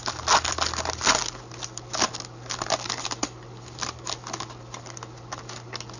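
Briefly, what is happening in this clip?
A trading card pack's wrapper being torn open and crinkled by gloved hands.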